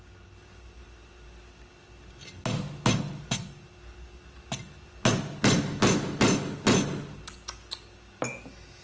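A hammer cracking hard mud crab claw shells with a series of sharp blows. Three blows come about two and a half seconds in, then a quicker run of about six, roughly two to three a second, then a few lighter taps near the end.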